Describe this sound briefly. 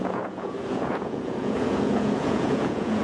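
Light rail train running along a street track, its drive giving steady low hums that shift in pitch in steps, over the rumble of the wheels on the rails. Street traffic runs alongside.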